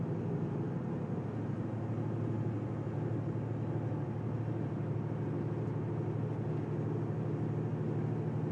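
Semi truck's diesel engine running steadily while driving, heard from inside the cab: an even low drone that holds the same pitch throughout, with road noise under it.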